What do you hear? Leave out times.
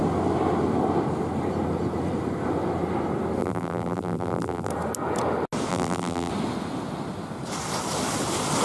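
An airliner passing over, its engine drone slowly falling in pitch, above the steady wash of breaking surf.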